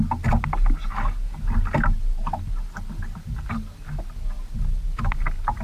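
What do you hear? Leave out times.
Small wooden outrigger fishing boat on the sea: water sloshing against the hull over a steady low rumble, with scattered knocks and clicks from the boat and the fishing tackle being handled.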